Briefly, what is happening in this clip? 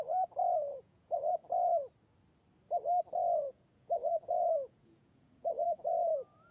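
Spotted dove cooing: a long, regular run of low coos grouped in twos and threes.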